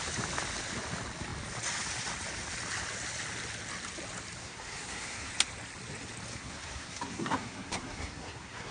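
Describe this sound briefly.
Wind buffeting the microphone over water lapping around an open wooden boat on a lake.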